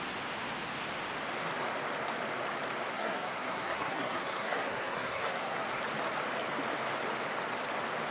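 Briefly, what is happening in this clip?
River rapids rushing steadily, an even noise of fast-moving water.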